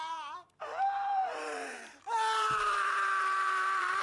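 A person screaming: three long, drawn-out cries, the last one held steadily for nearly two seconds.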